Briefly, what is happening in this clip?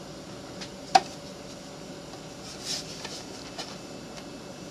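Irregular clicks, taps and scrapes as an external hard drive enclosure is taken apart with a screwdriver: screws being turned out and the metal casing pieces handled and slid apart, over a faint steady hum.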